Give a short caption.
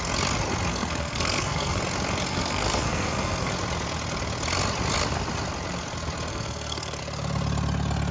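Old farm tractor's carbureted engine running, freshly started after its carburetor was cleaned and refitted.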